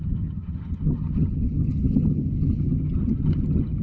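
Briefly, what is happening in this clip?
Mountain bike descending a rough dirt and grass trail: tyres rumbling and the bike rattling and knocking over the bumps, with heavy low buffeting on the handlebar camera's microphone.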